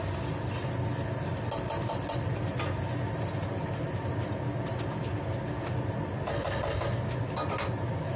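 Spatula clinking against a frying pan: four quick taps about one and a half seconds in, then another group of clinks around six to seven and a half seconds in, over a steady low hum.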